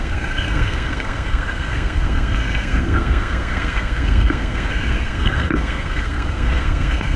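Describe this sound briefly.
Kayak being paddled, with water sloshing and paddle strokes over a steady hiss and a low rumble.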